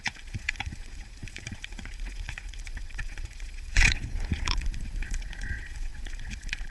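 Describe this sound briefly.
Underwater ambience on a reef: a low muffled rumble with constant faint crackling clicks.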